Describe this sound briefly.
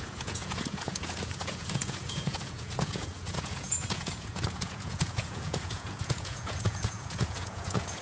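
Quarter Horse's hoofbeats as he is ridden, a run of uneven knocks over a low rumble.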